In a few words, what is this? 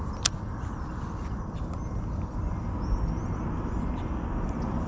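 outdoor ambience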